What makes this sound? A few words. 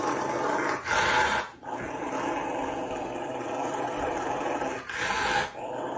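dog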